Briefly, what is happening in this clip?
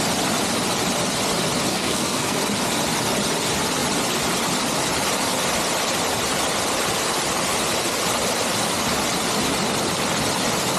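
Waterfall water rushing and splashing as a steady, even noise.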